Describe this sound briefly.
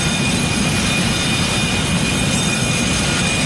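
Freight train hauled by a Class 66 diesel rolling past, its wagons making a steady, unbroken rumble with steady high-pitched tones over it.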